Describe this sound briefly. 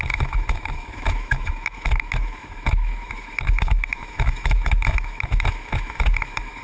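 Honda CRF450X single-cylinder four-stroke dirt bike engine running under way on a dirt trail. It is heard through heavy, uneven wind buffeting on a helmet-mounted camera's microphone.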